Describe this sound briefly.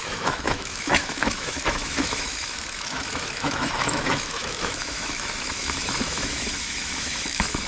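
Mountain bike riding down a dirt forest trail: tyres rolling over packed earth, roots and dry leaves, with the bike rattling and knocking over bumps.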